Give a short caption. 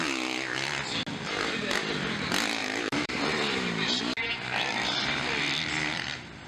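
Motocross dirt bike engines revving hard, their pitch climbing and dropping again and again with the throttle and gear changes.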